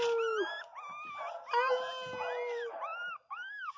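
Young pinscher puppies whining and crying: two long drawn-out whines that sag slightly in pitch, then a run of short rising-and-falling cries near the end, with more than one pup sometimes crying at once.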